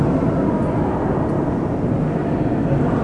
tondatei.de: palma de mallorca, la seu, atmo, kirche - tondatei.de: aplma de mallorca, la seu, atmo, kirche
kirche kathedrale hall
Palma, Spain